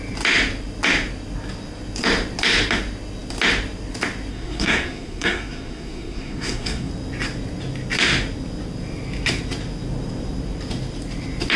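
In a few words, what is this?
knife chopping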